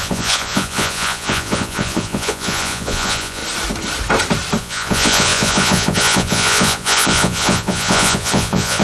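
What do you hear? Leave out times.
Rapid back-and-forth scrubbing and wiping of a cloth and pad over a textured plastic car dashboard.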